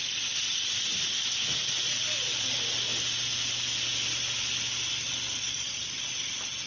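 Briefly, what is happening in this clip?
Rainsticks tipped end over end, the filling trickling down through the tube in a long, even rain-like hiss.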